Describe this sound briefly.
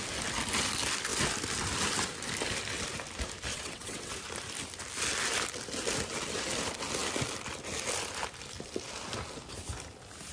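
Plastic wrapping crinkling and rustling as it is pulled off a boxed subwoofer and handled.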